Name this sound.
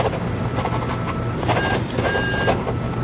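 printer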